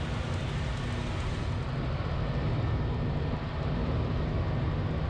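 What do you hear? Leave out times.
A vehicle engine running steadily with a low rumble, heard from inside the vehicle's open, mesh-sided cage.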